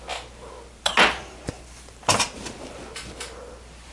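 A few small clicks and taps of tools and materials handled on a fly-tying bench, the loudest about a second in and a short cluster just past two seconds.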